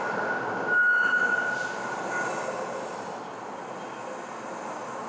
Piccadilly Train Station
Recording of a Tram inside Picadilly Train Station